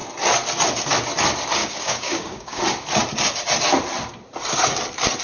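Oven-dried minnows rustling and scraping against a metal baking tray as they are stirred and turned over by hand, in a run of irregular rasping strokes.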